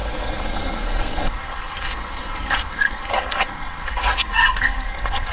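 A plastic spoon stirs thick mashed potatoes in a small backpacking pot, making scattered scrapes and soft clicks. It starts after a steady hiss that cuts off abruptly about a second in.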